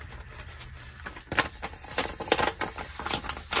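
Paper handling: dollar bills and a paper envelope rustling and tapping as they are picked up and moved. The sound is a string of short, crisp rustles and taps, mostly after the first second.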